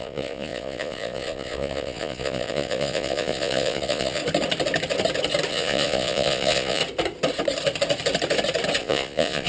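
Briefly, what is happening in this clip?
Wire whisk beating a leche flan custard mixture of egg yolks and milk in a stainless steel bowl, in fast, even strokes.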